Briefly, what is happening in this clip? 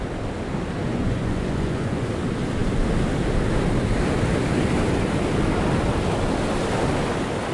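Surf breaking on a sandy beach.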